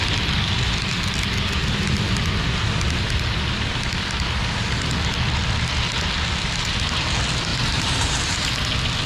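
HO scale model train running on the layout track: a steady low rumble with a dense crackle of wheel and rail-joint clicks.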